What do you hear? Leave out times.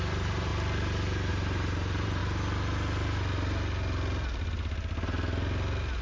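ATV (four-wheeler) engine running steadily under way, heard from on the machine.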